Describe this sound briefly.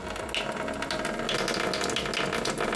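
Kitchen faucet running a thin stream onto the bottom of a stainless steel sink.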